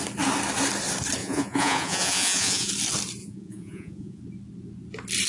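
Dry rolled oats being scooped and poured into a plastic blender cup: a rustling, pattering noise in two stretches, then a short burst near the end.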